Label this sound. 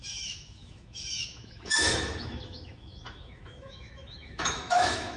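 birds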